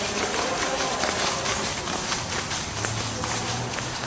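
Quick, irregular footsteps on a bare concrete floor: a dog's claws clicking as it moves around the parked cars, with a person walking close behind.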